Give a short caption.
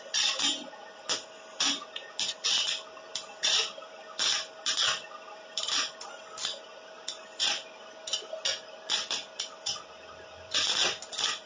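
Stick (arc) welding on a thin perforated steel drum from a washing machine's spin basket: many short crackles as the arc catches and breaks.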